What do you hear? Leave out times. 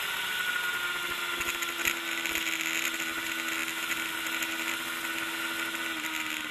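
Kawasaki ZXR400 inline-four engine running hard at high revs under racing. Its note rises and falls with the throttle and gear changes.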